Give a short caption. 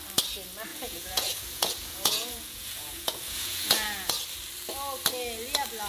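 Minced pork, chillies and holy basil sizzling in a hot wok while a slotted metal spatula stirs them fast, with frequent clicks and short pitched scrapes of metal on the wok over a steady hiss.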